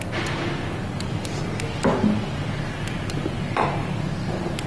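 Metal parts of a utility vehicle's driveshaft universal joint and frame knocking together as they are handled: two sharp metallic knocks with a short ring, about two seconds in and near four seconds, among lighter clicks.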